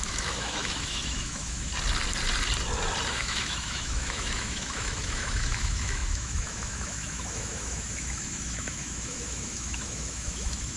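Steady rush of water spilling over a concrete spillway, with a low rumble underneath.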